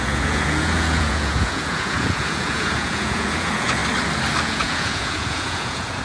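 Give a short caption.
Cars and a van driving over the crossing on a wet road, tyres hissing on the wet tarmac.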